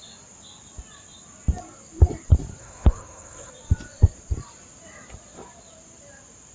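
A handful of short knocks and thumps, clustered from about one and a half to four seconds in and loudest about two and two and a half seconds in, over a quiet background with faint bird chirps.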